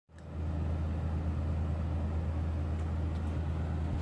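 A steady low hum with an even background noise over it, starting a moment in and holding level throughout.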